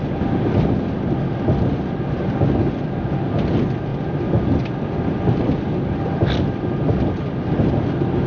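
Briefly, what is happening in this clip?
Cabover Peterbilt 362 semi truck's diesel engine running steadily at highway cruise, heard inside the cab over steady road and wind noise. One short click comes late on.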